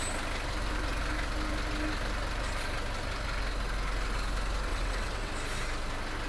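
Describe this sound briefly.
TATA Ultra 15.18 truck's diesel engine running steadily at low speed, heard from inside the cab as the truck is slowly manoeuvred into a parking spot, with a few short faint hisses.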